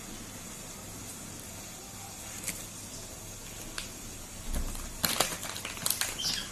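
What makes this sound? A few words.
handling noise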